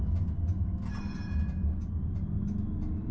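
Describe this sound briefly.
Electric city tram running on its rails.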